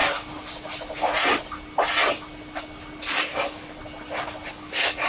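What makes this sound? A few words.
pen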